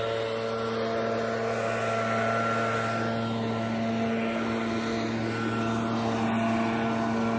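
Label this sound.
leaf blower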